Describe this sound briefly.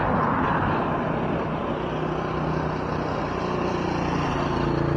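Road traffic on a bridge: a steady hiss of passing vehicles.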